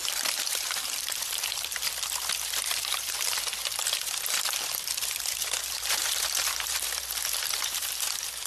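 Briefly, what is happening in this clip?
Termites in wood.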